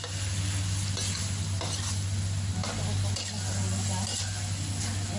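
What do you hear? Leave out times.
Metal spatula stirring squid pieces in a stainless steel frying pan, with frequent clicks and scrapes of metal on the pan over a steady sizzle of frying. A steady low hum sits underneath.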